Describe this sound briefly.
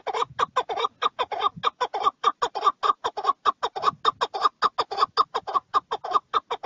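Partridge calling in long runs of rapid, repeated clucking notes.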